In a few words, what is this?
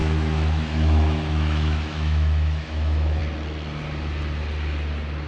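motor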